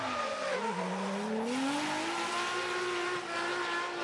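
Drift car engine held at high revs while sliding sideways. The pitch dips in the first second, climbs back and then holds steady, over the hiss and squeal of spinning, sliding rear tyres.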